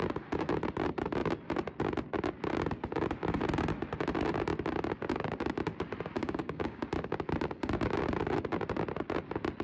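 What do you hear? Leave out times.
Aerial fireworks: a continuous, rapid barrage of overlapping shell bursts and crackling, with no break.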